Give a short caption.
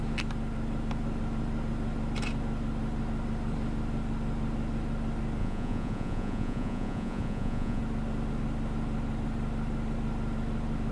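A car engine idling with a steady low hum, heard from inside the cabin.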